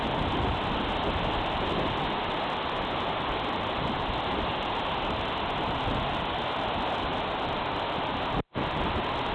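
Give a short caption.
Cikaso waterfall and the river below it: a loud, steady rushing roar of falling and running water.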